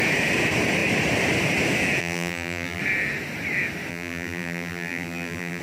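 Steady outdoor ambience: a continuous rushing noise with a higher steady hiss above it, dropping slightly in level about two seconds in.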